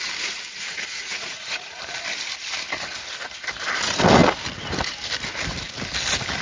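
Cucumber vine leaves and stems rustling and crinkling as a hand reaches through them to pick cucumbers, with a louder rustle about two-thirds of the way in and another near the end.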